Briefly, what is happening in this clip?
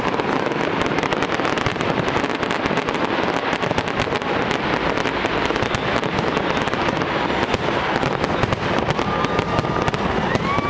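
Fireworks display going off in a rapid, continuous barrage of bangs and crackles.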